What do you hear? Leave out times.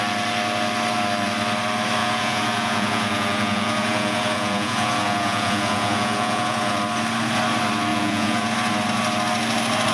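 John Deere self-propelled forage harvester chopping grass silage with a tractor and trailer running alongside: a steady, loud engine drone with a constant high whine from the chopping and blowing.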